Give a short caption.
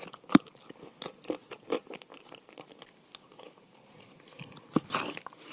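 Close-miked biting and chewing of a crunchy white food eaten off a metal spoon: irregular sharp crunches and chewing sounds, some bites much louder than others.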